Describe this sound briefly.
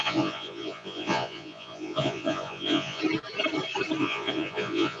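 Electric mixer with a whisk attachment running on high, beating egg whites and sugar toward stiff peaks, with an uneven hum and irregular ticking and clicking throughout.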